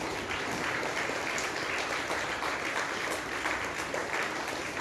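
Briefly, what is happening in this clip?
Audience applauding.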